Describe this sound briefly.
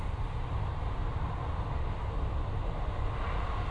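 JR West 223-series electric train running through a tunnel, heard from inside the car: a steady, loud rumble of wheels on rail, filling the cabin.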